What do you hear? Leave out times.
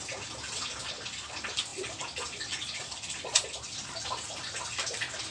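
Steady hiss of rain falling, with small wet clicks and smacks of eating by hand: fingers mixing rice and pulling apart fish in sambal.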